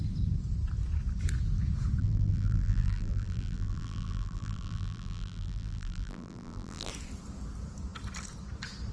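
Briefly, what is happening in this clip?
River water sloshing and trickling around a wading angler's legs, with a steady low hum throughout.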